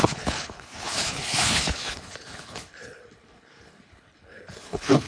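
A person breathing hard and sharply close to the microphone, loudest in the first two seconds, with one louder gasp about five seconds in.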